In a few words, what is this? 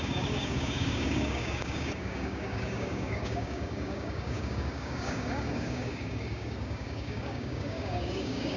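traffic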